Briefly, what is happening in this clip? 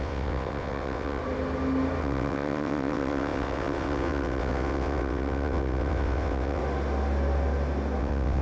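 KiHa 40 diesel railcar's engine idling while the train stands at the platform: a steady low rumble whose note shifts slightly.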